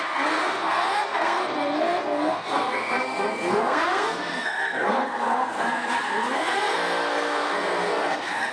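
BMW E30 drift car doing donuts: the engine revs up and down again and again against continuous tyre screech from the spinning rear wheels. For a moment near the end the revs hold steadier.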